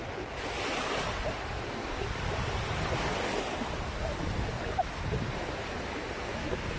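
Small sea waves breaking and washing up over the sand at the water's edge, swelling about a second in and again around three seconds in. Wind rumbles on the microphone underneath.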